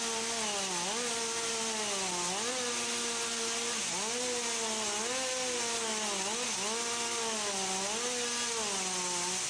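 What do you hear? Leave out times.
Log sawmill cutting through a large log: a pitched whine that wavers and dips again and again, over a steady machine hiss and hum.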